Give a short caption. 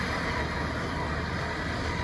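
Steady engine drone and road noise from vehicles moving along a road, with a rubber-tracked rice carrier loaded with sacks running ahead.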